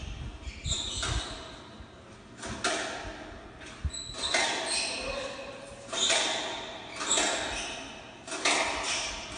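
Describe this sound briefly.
A doubles squash rally.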